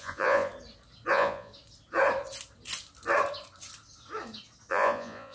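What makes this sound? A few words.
dog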